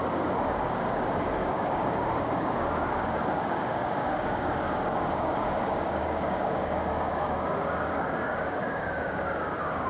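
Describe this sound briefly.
An emergency vehicle's siren wailing.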